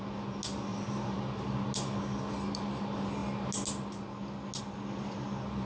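Nail clipper snapping through fingernails: five sharp clips at irregular intervals, two of them in quick succession a little before the fourth second.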